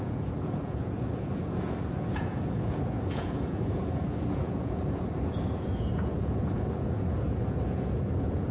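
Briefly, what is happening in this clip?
Long subway-station escalator running, heard while riding it: a steady low rumble and hum from the moving steps and drive.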